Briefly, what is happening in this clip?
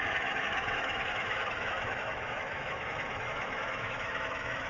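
DCC sound chip in a Bachmann model Class 47 locomotive playing the Class 47's Sulzer twelve-cylinder diesel engine sound through the model's small speaker as it runs.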